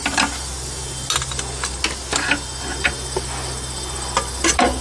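Scattered light metal taps and clinks of a hammer and wrench against a seized alternator. Near the end, a run of quick, louder hammer blows begins, about four a second.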